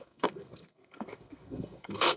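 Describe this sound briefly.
Footsteps on dry ground and leaves while walking uphill.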